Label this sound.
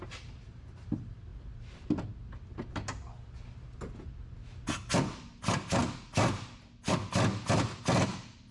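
hand tools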